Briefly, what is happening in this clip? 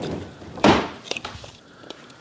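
Hard objects being knocked and handled.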